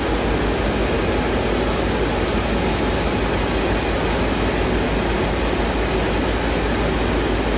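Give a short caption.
Tea-processing machinery running in a factory hall: a steady, loud mechanical drone of electric motors and belt drives with a low hum.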